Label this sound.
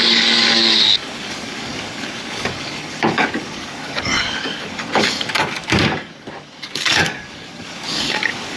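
power tool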